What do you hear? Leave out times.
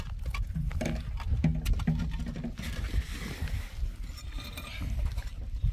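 Concrete blocks being laid on mortar: scattered sharp knocks and taps of block against block.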